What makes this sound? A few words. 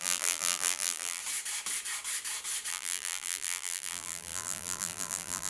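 sanding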